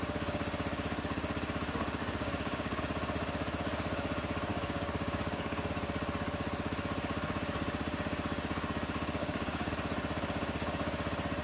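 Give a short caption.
The 6.5-horsepower gasoline engine of a belt-driven pressure washer running steadily, with the hiss of the high-pressure water spray. The pump pulleys have just been aligned so that it runs quietly.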